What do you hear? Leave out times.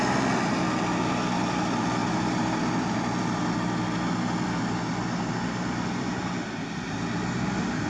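Diesel engine of a JCB 3DX backhoe loader working under load as it pushes and spreads loose soil with its front bucket, its note rising and falling with the throttle.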